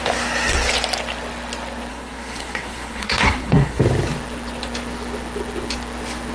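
Handling sounds of work on a 5.25-inch floppy drive's metal eject mechanism with a cotton swab: soft scraping and rubbing about half a second in, then two sharp knocks about half a second apart near the middle, over a steady low hum.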